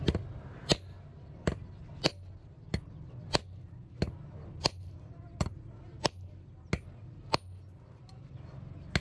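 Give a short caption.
A small sledgehammer head striking a steel rod laid over an old claw hammer used as an anvil, shaping the rod for a pole spear.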